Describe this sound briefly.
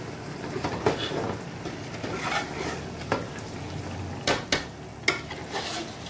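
A slotted metal spoon scraping and knocking irregularly against an aluminium pot as fish pieces are turned in masala, with a steady sizzle of the masala frying in oil underneath.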